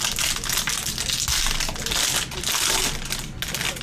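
Foil wrapper of a Panini Impeccable basketball card pack being torn open and crinkled by hand, in an irregular run of crackles. The loudest bursts come about one and a half seconds in and again near three seconds.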